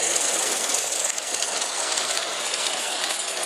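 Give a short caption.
Live steam model locomotive running with a freight train, steam hissing over the running noise of the engine and cars on the rails.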